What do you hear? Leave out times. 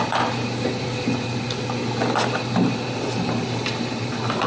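Irregular clinks, taps and knocks of a small plastic ball and kittens' paws against a clear glass fishbowl.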